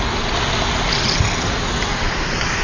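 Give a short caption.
Steady low outdoor background rumble.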